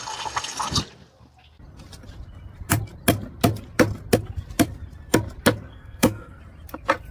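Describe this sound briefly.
Leafy vines rustling as they are handled, with scattered small snaps.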